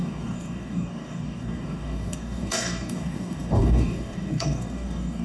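Gas stove burner being lit with an electric arc lighter: a short high buzzing click about two and a half seconds in, then a low thump about a second later as the gas catches.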